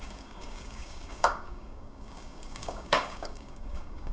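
Wet squishing of thick chili seasoning paste as rubber-gloved hands work it into a bowl of green onions for green onion kimchi. A few short, sharper squishes stand out, about a second or two apart.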